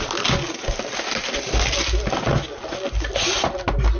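Clear plastic shrink-wrap being pulled off a trading-card box and crumpled by hand, crinkling with scattered sharp crackles and rustles.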